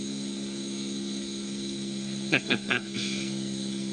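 Small 12-volt electric fan running inside a vacuum chamber with a steady hum and overtones, the motor vibrating as air is let back into the chamber. A faint hiss of the incoming air starts about three seconds in, just after a brief vocal sound.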